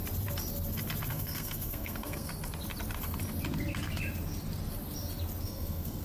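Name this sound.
keyboard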